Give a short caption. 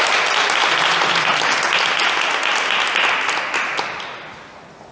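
Audience applauding as a dance couple takes the floor.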